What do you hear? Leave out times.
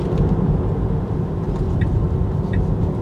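Road and tyre rumble inside the cabin of an electric Tesla Model 3 as it drives and slows.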